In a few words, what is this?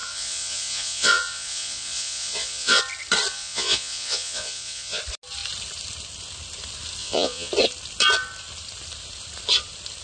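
stir-frying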